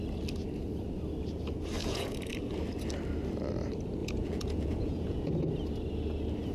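Small boat outboard motor running steadily at low speed while towing, under water and wind noise, with a single sharp knock about five and a half seconds in.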